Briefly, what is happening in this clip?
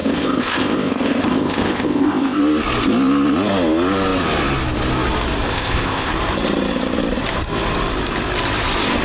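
Rieju MR300 two-stroke enduro motorcycle engine revving up and down over and over under load on a rough climb.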